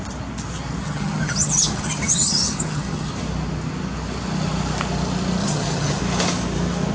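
Baby long-tailed macaque squealing twice in quick succession, high and wavering, about one and a half seconds in, as a juvenile holds and pulls at it. A low steady hum runs underneath.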